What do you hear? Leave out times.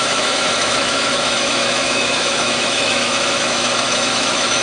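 Metal lathe running steadily while its cutting tool turns down a spinning metal workpiece, a constant machine hum with a few steady whining tones.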